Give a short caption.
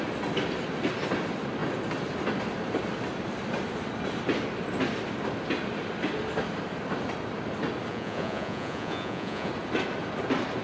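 A string of railroad tank cars being shoved slowly past, their steel wheels clicking and clattering irregularly over rail joints above a steady rolling rumble.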